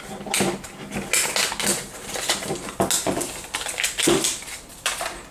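A small white plastic air quality monitor being handled on a tabletop: irregular clicks, taps and light knocks as it is picked up, turned over in the hand and set down.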